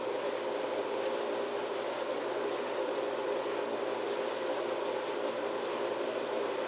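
Hobart-built 1959 KitchenAid KD-12 dishwasher running: a steady, even hum and hiss with a few constant tones, unchanging throughout.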